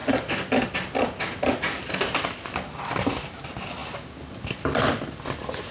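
Handling noises of a paper craft and a small candle being fitted into it: a run of light irregular taps, clicks and rustles, with one louder thump about five seconds in.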